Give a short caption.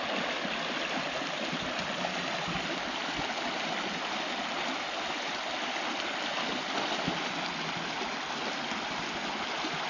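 Shallow creek running over a stony gravel bed, a steady rush of water through small riffles.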